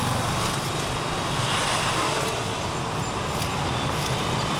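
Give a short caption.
Steady road traffic noise, a continuous din of passing vehicles.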